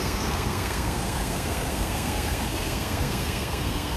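Niagara River rapids pouring over the brink of Niagara Falls: a steady, loud rush of water.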